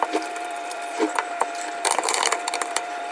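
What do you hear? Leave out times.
Precision screwdriver backing out small screws from an aluminium shield plate: faint, irregular metallic clicks, ticks and light scrapes, with a faint steady tone underneath.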